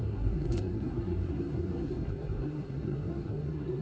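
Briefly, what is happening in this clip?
Cabin noise of a Boeing 737-700 with its CFM56-7B jet engines running: a steady drone with a low hum over a constant rumble.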